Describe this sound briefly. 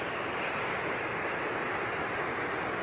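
Steady rushing of the Rhine Falls, a large waterfall, as one continuous even roar of water.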